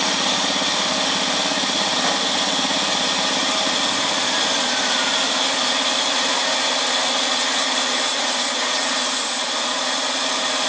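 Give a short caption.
Computer-to-plate (CTP) platesetter running.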